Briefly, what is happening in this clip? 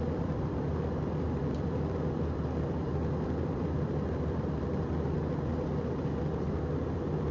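Steady, unchanging drone of an Airbus A319-100's jet engines and airflow heard inside the passenger cabin, a deep hum with a rushing noise over it.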